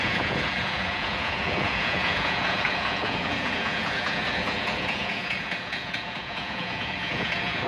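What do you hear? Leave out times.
Mixed freight cars of a Union Pacific manifest train rolling past close by: a steady, loud rumble of steel wheels on the rails.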